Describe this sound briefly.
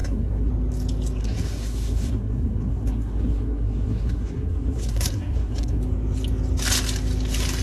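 A person biting into and chewing a McDouble cheeseburger, with short crinkles of its paper wrapper, over a steady low hum inside a car cabin.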